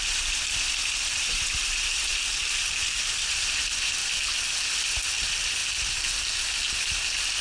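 Heavy rain falling on the open sea surface, a steady, even hiss.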